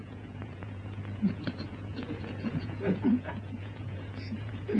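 A few short bursts of a person's voice, with soft chuckling, over a steady low hum; a livelier run of chuckles starts near the end.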